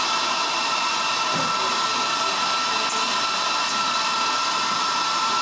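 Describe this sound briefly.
Espresso machine steam wand hissing loudly with a steady high whistle.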